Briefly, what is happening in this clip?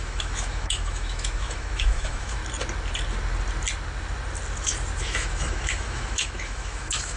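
Close-up eating sounds: chewing mouthfuls of raw spinach salad and pan-fried pork meatball patties, with many short, irregular wet clicks and smacks.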